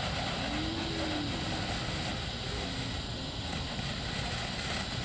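Ground fountain firework burning, spraying sparks with a steady, even hiss and no bangs.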